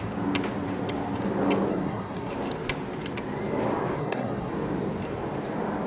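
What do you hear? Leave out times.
Scattered sharp ticks and clicks over a low steady hum, from hand soldering work: a soldering iron heating a microcontroller's pins while a fine enamelled wire is drawn out beneath them.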